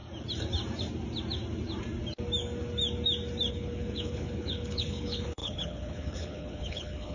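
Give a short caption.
Baby chicks peeping.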